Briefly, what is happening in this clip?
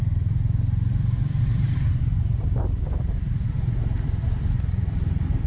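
Motorcycle engine running steadily at low speed, heard from the rider's seat.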